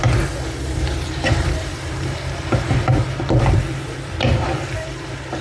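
Two wooden spatulas stirring and tossing sliced vegetables in sauce in a nonstick pot, with irregular knocks and scrapes of wood against the pot, loudest about halfway through. A faint sizzle from the pot runs underneath.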